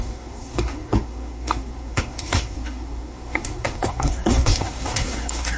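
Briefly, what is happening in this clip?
Irregular clicks and taps of a screwdriver working a small screw out of a Mercedes automatic gear selector assembly, with the metal and plastic parts of the assembly knocking as it is handled.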